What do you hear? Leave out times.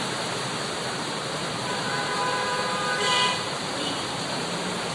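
Steady hiss of heavy rain and traffic moving through flood water.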